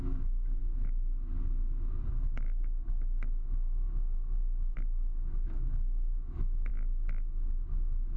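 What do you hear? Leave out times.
Light aircraft's engine and propeller running steadily, heard from inside the cockpit while taxiing.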